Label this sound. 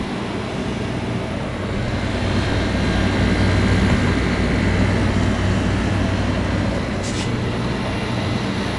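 air conditioner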